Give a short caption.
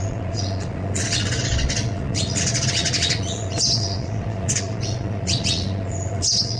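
House sparrows chirping, a fledgling begging while an adult male feeds it: repeated short, sharp chirps all through.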